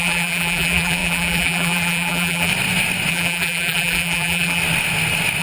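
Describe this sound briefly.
Honda Civic 1.5 at track speed, heard through a roof-mounted camera: a steady rush of wind and road noise over a low, even engine note.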